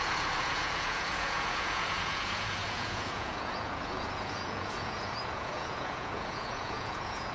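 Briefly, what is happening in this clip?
Large bus engine running as it pulls past.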